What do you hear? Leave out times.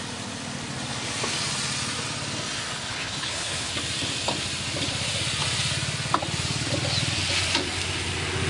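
Chicken pieces sizzling in a hot wok while a metal ladle stirs and scrapes through them, with a few sharp clinks of the ladle against the pan.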